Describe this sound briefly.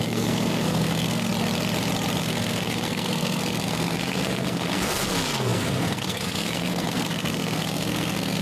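Dodge dragster's engine warming up through open zoomie headers, idling loudly and unevenly.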